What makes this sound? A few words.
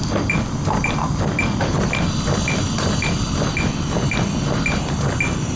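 CPR metronome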